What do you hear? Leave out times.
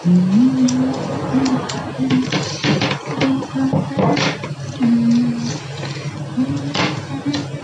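Scattered sharp clicks and knocks of kitchenware being handled on a counter.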